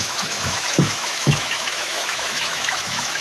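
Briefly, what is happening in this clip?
A small forest stream trickling and running steadily, growing gradually louder.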